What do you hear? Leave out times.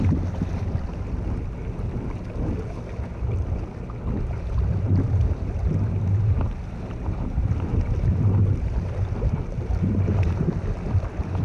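Wind buffeting the microphone over water splashing against a boat.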